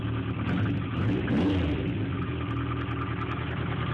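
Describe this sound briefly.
Yamaha XJ650 inline-four motorcycle engine being started: a short first crank.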